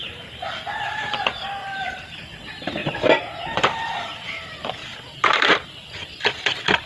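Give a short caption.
Chickens clucking.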